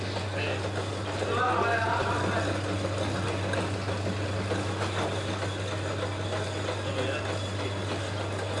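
Electric dough sheeter running with a steady low hum as dough is fed through its rollers.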